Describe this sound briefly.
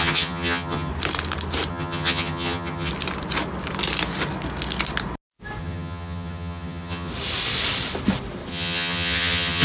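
Fingers pressing and kneading thick white slime.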